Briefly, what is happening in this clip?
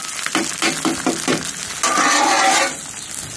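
A metal spatula scrapes and taps quickly on a Blackstone griddle's steel cooktop while scrambling eggs that sizzle in the grease.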